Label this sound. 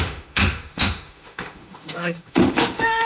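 demolition knocking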